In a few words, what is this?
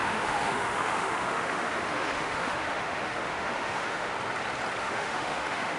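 stream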